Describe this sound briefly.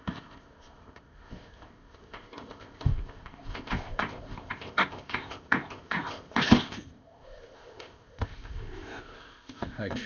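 Scattered metal knocks and clanks of tools and a manual gearbox being pried loose and lowered on a jack under a car.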